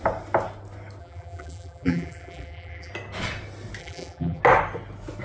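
Metal spoon clinking against a glass bowl and a porcelain cup as a thick spice paste is stirred and water is spooned in: a handful of separate clinks, the loudest about four and a half seconds in.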